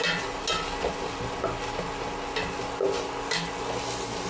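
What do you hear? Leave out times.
Corned beef sizzling as it fries in a stainless steel pot while a black slotted turner stirs it, scraping and knocking against the pot's bottom and sides in sharp, irregular clicks.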